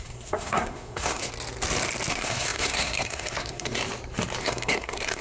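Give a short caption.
Thin clear plastic bags crinkling as hands handle and unwrap small bagged plastic parts.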